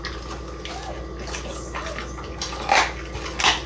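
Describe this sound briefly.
A pit bull-type dog licking at the floor and smacking its mouth: scattered wet clicks and slurps.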